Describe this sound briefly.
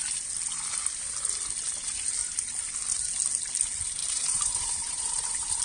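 Water splashing and dripping as a plastic toy is swished, dunked and lifted in a bucket of muddy water, with water streaming off it each time it comes up.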